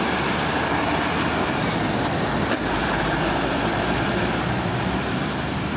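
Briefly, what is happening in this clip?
Diesel engines of articulated lorries pulling round a roundabout one after another, over steady road-traffic noise.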